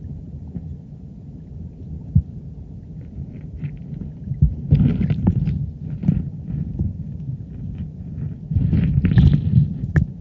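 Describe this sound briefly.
Stream water heard through a camera held underwater: a steady, muffled low rumble.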